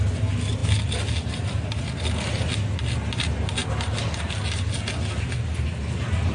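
Fine scraping, rubbing and clicking of fingers and a small modelling tool working a miniature clay idol, in quick irregular strokes over a steady low hum.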